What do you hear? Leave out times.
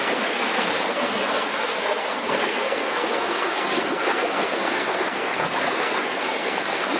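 Shallow river running fast over rocks and a stony riffle, heard close to the water: a loud, steady rush.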